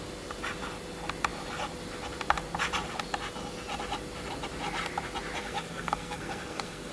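Stylus writing on a touchscreen: faint, irregular taps and short scratches as words are handwritten, over a steady low hum.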